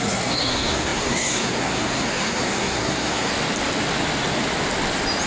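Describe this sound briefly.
Steady rushing of a river flowing over stones.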